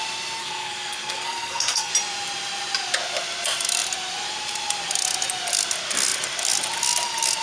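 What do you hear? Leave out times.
A socket ratchet clicking in quick runs as a shipping caging bolt is run in on a Solo self-adjusting clutch, with a few metal tool knocks. Underneath, a faint wailing tone rises and falls slowly.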